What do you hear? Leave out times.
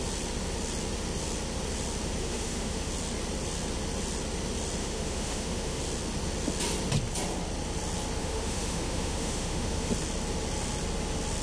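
Stationary vehicle idling, heard from inside the cab: a steady low engine rumble under a constant hiss.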